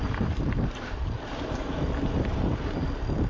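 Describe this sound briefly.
Wind buffeting the microphone in an uneven low rumble, with the crunch and rattle of a bike's tyres rolling over a dirt trail.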